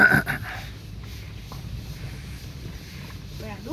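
A short, loud, harsh vocal burst in the first half second, then the car's engine running with a low steady rumble, heard from inside the cabin; a man's voice starts again near the end.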